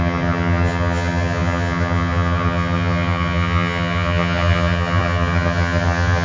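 Heavy diesel engine idling steadily, a low, even, pulsing hum with no revving.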